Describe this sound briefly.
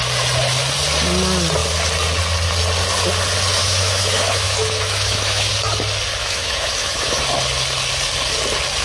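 Pieces of goat meat frying in hot oil in a pot for curry goat, with a steady sizzle, stirred with a spoon that clicks against the pot now and then.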